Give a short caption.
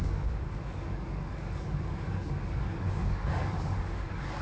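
A car's low, steady engine and road rumble heard from inside the cabin while driving at town speed.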